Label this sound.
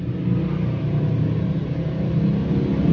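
vehicle engine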